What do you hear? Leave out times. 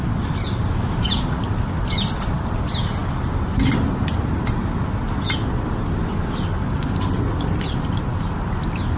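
Sparse, short, high chirps and clicks over a quiet background, mostly in the first two-thirds.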